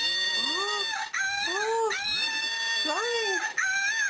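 Sound box in a plush chipmunk toy, squeezed to make it 'cry', playing a loud recorded animal call. The call has warbling notes that rise and fall about once a second over steady high tones, and it cuts in suddenly.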